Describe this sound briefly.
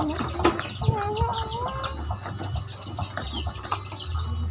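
Chickens clucking nearby.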